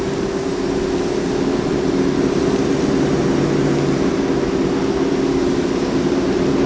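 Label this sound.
steam locomotive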